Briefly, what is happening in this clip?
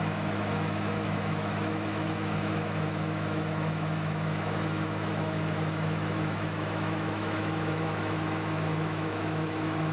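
John Deere 4455 tractor's six-cylinder turbo diesel running steadily under load, driving a PTO-powered John Deere 3975 forage harvester as it chops standing corn and blows it into a forage wagon. A steady engine note with the hiss and whir of the chopper.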